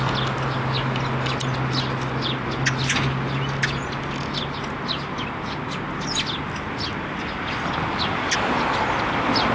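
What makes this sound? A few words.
sparrow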